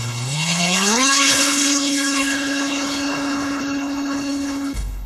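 Small electric RC model airplane's motor and propeller spinning up for a hand launch: a whine that climbs steeply in pitch over about a second, then holds steady at full throttle. Near the end it cuts off abruptly to a low rumble.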